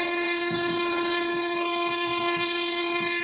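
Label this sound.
train horn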